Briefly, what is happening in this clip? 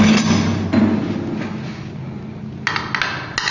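Metal spoon working flour through a stainless-steel mesh sieve, sieving flour with baking powder. Its tip taps and scrapes against the mesh and rim in runs of quick clicking knocks.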